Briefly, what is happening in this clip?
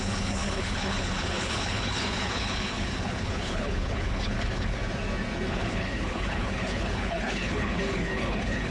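Street and tram noise as a Ganz articulated tram tows a Siemens Combino along the tracks.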